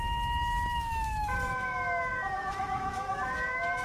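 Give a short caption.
A siren wailing.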